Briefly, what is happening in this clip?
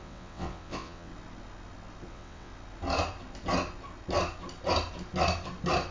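Large dressmaker's shears cutting through fabric on a table.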